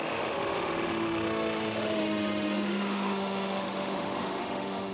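Engine of a radio-controlled scale model Heston Phoenix monoplane droning steadily in flight, its pitch shifting slightly as the model flies by.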